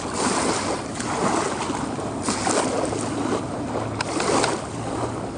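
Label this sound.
jet engine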